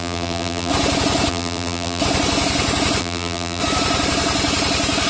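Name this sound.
band saw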